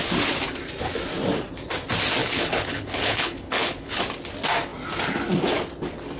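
Plastic anti-static bag crinkling and a cardboard box being handled as a bagged motherboard is packed back into its box and the lid is folded shut, with a run of irregular sharp clicks and rustles.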